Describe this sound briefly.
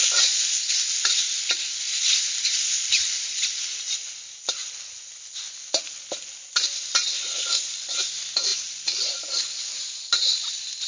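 Food sizzling in a hot wok as a metal wok ladle stirs it, with frequent scrapes and clicks of the ladle against the pan.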